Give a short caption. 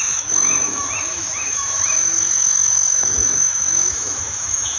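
Tropical rainforest ambience: a steady high-pitched insect drone.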